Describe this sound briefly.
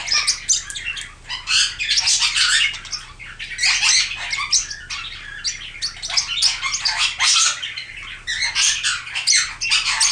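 Small green parrots chattering and squawking in rapid bursts of high, scratchy chirps, with short pauses between the bursts.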